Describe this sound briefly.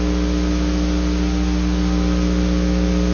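Steady electrical mains hum with a stack of buzzy overtones and a faint hiss, on an audio track that carries no programme.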